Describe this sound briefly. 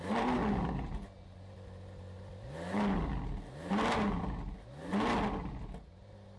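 Ferrari 458's naturally aspirated V8 starting up just after its new spark plugs were fitted: it catches with a short flare and settles into a steady idle.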